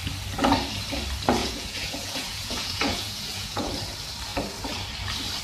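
Wooden spatula stirring and scraping fried onion-tomato masala in a non-stick kadhai, several separate strokes about a second apart, over a faint steady sizzle of the masala frying in oil as diced potato is mixed in.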